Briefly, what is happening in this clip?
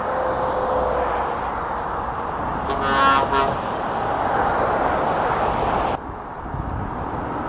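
Lorries and cars passing on a dual carriageway, a steady rush of tyre and engine noise.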